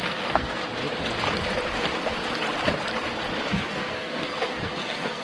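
Wind on the microphone and water lapping around a small fishing boat or kayak, with a few light knocks.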